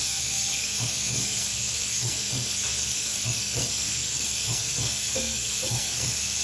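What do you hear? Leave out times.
Detergent powder mixer running: its electric motor and worm gearbox hum steadily while the agitator churns the powder in the stainless steel trough.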